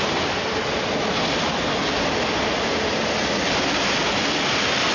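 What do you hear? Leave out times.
CSX freight train's autorack cars rolling past close by: a steady rumble and clatter of steel wheels on rail.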